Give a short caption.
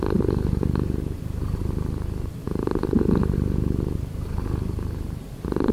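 Mother cat purring steadily while nursing her newborn kittens.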